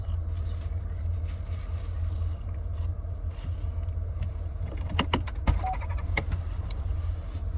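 Steady low rumble of a car heard from inside the cabin. About two-thirds of the way through comes a quick cluster of sharp clicks and taps, with one more click near the end.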